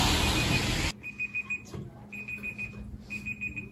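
A steady rush of outdoor noise that cuts off about a second in, followed by an alarm clock beeping: rapid high beeps in three short bursts about a second apart.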